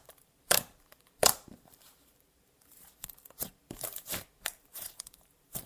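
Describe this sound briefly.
Cloud cream slime squished and pressed by hand, giving a string of sharp bubble pops at irregular intervals, with a sizzly crackle between some of them.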